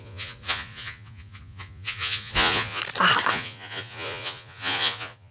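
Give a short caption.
Foil Pokémon TCG Lost Origin booster pack crinkling as it is torn open and the cards are pulled out.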